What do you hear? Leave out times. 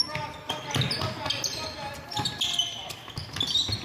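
A basketball bouncing irregularly on a hardwood gym floor during live play, with sneakers squeaking and players' voices echoing around the gym.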